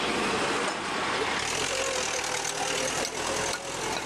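Steady roadside traffic noise with a vehicle engine running, and a few light sharp knocks.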